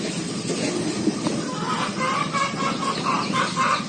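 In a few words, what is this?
bird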